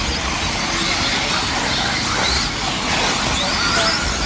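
Electric RC buggies racing, their brushless motors whining in short glides that rise and fall in pitch as they speed up and slow down, over a steady background hiss.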